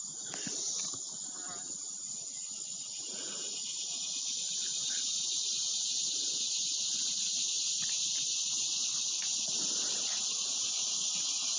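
Steady high-pitched drone of a summer insect chorus, with a single click about half a second in.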